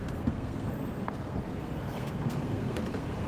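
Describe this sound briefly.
Steady road-traffic noise with a handful of sharp knocks and clicks: a large knife chopping through a fried roti onto a wooden cutting board and tapping on a stainless-steel counter.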